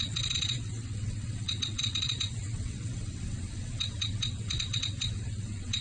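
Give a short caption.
Click wheel of a 5th-generation iPod Nano ticking as it is scrolled through the menu: quiet, crisp clicks, one per menu step, coming in quick runs of several ticks separated by short pauses.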